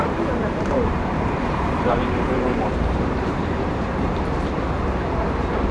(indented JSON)
{
  "title": "Boulevard de la Chapelle, Paris, France - Metro and trains",
  "date": "2016-09-24 09:30:00",
  "description": "On the morning, somebody is cleaning the street. Metro and trains are passing by with big urban noises. At the end, walking by the street, I go inside the Paris gare du Nord station.",
  "latitude": "48.88",
  "longitude": "2.36",
  "altitude": "54",
  "timezone": "Europe/Paris"
}